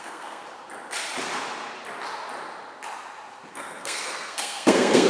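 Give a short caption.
Table tennis rally.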